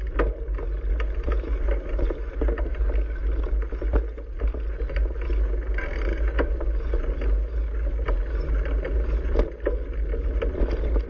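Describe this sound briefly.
Bicycle riding over a dirt road, heard through a camera mounted on the bike. There is a steady, heavy low rumble of wind and road vibration on the microphone, with frequent small knocks and rattles from bumps.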